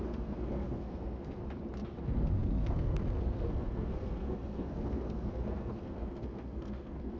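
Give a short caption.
Deep, continuous rumbling like thunder or an eruption, with a faint held tone beneath it.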